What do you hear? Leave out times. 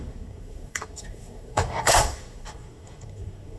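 Scattered sharp clicks and knocks of a key and a door being handled.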